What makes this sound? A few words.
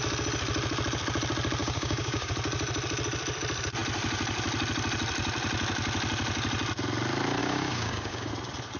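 ATV engine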